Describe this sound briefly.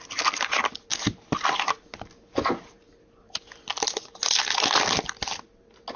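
Foil packs of hockey trading cards being torn open and their wrappers crinkled, in irregular bursts.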